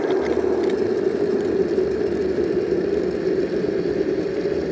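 Countertop blender running steadily at full speed, grinding soaked chickpeas with water into a slurry.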